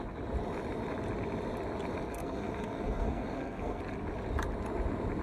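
A steady rumbling noise with a few faint clicks.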